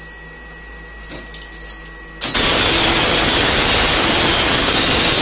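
Angle grinder with a cut-off disc cutting through 3 mm steel plate: a loud, steady grinding noise that starts abruptly about two and a half seconds in. Before it, only a couple of faint clicks.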